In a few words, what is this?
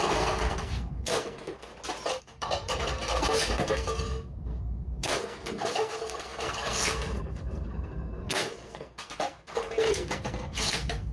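dart blaster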